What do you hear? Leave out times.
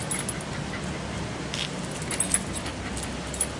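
A dog's squeaky toy being chewed.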